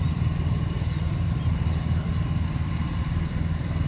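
An engine idling: a steady low drone with a fast, even throb.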